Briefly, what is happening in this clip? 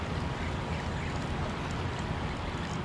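Fast, turbulent river tailwater below a dam rushing past a rocky bank: a steady, even roar of moving water.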